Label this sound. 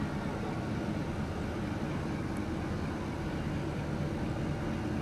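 hum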